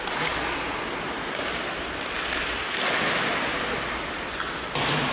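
Hockey skates scraping and carving on ice: a steady hiss with sudden surges about a second and a half, three and five seconds in.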